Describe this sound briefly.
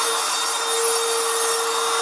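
Cordless trim router running at full speed while its bit cuts along a laminate floorboard: a steady high whine over the rasp of the bit in the board.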